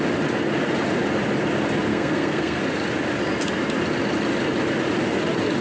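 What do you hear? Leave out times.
Steady low rumble of background noise, even throughout.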